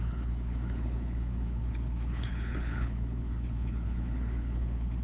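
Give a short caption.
Steady low hum.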